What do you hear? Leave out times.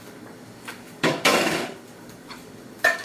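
A metal spoon clanks against a stainless steel pot while scraping solid coconut oil into it: three sharp knocks, the first ringing briefly.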